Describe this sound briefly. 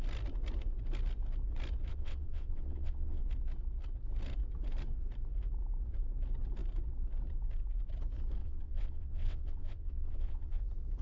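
Jeep driving over a rough dirt track: a steady low rumble of tyres and drivetrain, with frequent small knocks and rattles as it rides over stones and ruts.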